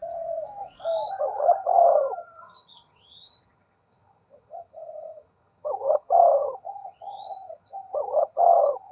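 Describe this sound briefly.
Spotted dove giving its urgent 'thúc gù' bowing coo.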